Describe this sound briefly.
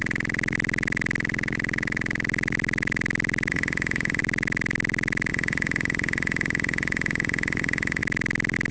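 A steady hum with a high-pitched whine over it, holding the same pitch and level without a break.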